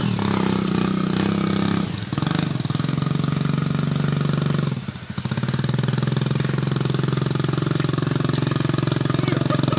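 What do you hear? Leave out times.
Small motorcycle engine revving up and down over and over as it labours along a muddy dirt track, with a few sharp knocks and rattles from bumps along the way.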